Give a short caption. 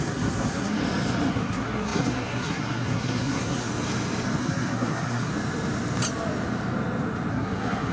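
A New York City subway train standing at a station platform, with a steady rumble and hum.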